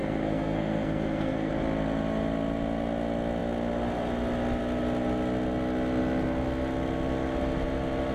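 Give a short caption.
Vintage Vespa scooter's single-cylinder two-stroke engine running at cruising speed, heard from on board, with a steady rush of wind underneath.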